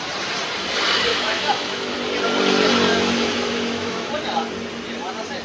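A motor vehicle passing on the street, its engine growing louder to a peak around the middle and then fading away.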